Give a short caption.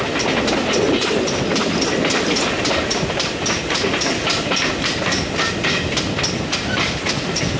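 Passenger train hauled by steam locomotive 6990 running along the line, heard from on board a carriage: a steady rumble of wheels on rails with a regular run of clickety-clack clicks.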